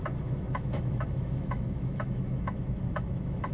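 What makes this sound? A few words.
turn signal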